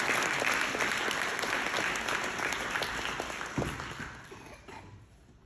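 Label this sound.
applause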